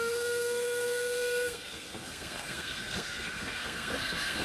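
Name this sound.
steam train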